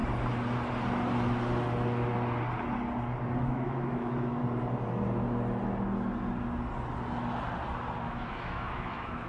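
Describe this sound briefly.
Road traffic on a city street.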